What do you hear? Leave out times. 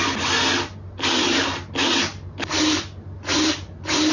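Power drill run in many short bursts.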